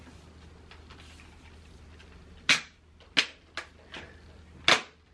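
Sharp plastic clicks and snaps from a cordless stick vacuum's body and clear bin as it is handled and its bin-emptying latch is tried out: four short clicks over a couple of seconds, over a low steady hum.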